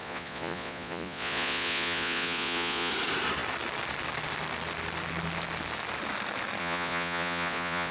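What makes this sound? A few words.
rain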